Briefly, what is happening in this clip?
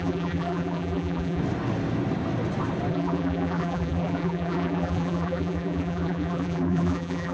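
Cabin noise inside a Higer KLQ6930G city bus on the move.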